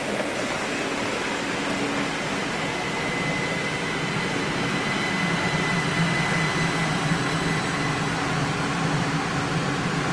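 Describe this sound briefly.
S-Bahn electric train arriving at a platform.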